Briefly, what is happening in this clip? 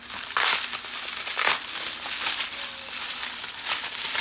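Plastic bubble wrap being cut and unwrapped from a glass jar.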